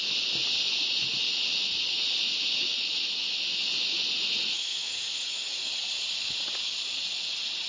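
Cicada chorus in the bush: a loud, steady, high-pitched droning hiss that brightens after a cut about four and a half seconds in, with a few faint ticks near the end.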